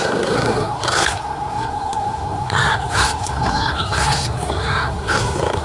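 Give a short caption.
Percussion massage gun running with a steady whine while a pug noses and mouths at its round head, making about half a dozen short noises.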